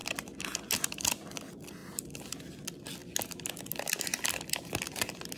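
A Feastables chocolate bar's wrapper being torn open by hand: the paper outer wrapper and the foil inside crinkling and tearing in quick, irregular crackles.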